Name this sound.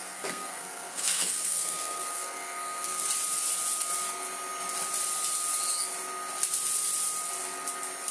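vacuum cleaner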